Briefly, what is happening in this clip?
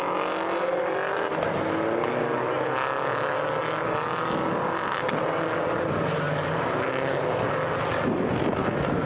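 A pack of touring race cars running past one after another, their engines rising in pitch through each gear and dropping back at every upshift, several engines overlapping at once.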